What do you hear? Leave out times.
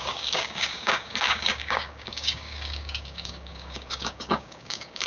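A black plastic bag and bubble wrap being pulled open and crinkled around a cardboard box, with irregular rustles, tearing and small knocks.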